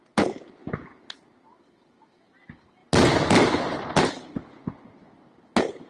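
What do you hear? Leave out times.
Aerial fireworks shells bursting.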